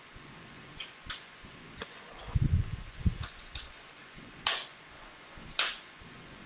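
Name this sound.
computer keyboard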